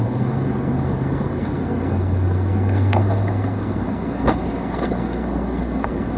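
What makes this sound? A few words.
plastic model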